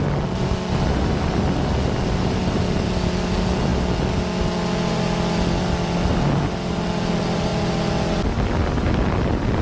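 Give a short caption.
Small multirotor drone's electric motors and propellers whining steadily, many pitches at once over a rushing noise.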